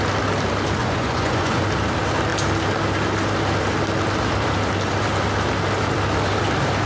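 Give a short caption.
Steady rain falling, with scattered sharper ticks of single drops striking a surface and a low steady hum underneath.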